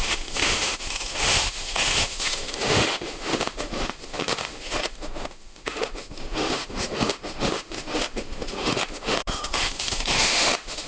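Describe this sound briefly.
Crunching of refrozen powdery ice as it is bitten and chewed close to the microphone: a dense, continuous run of crisp crunches and crackles.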